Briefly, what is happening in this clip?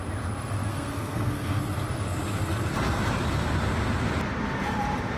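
Trams running on street rails in city traffic.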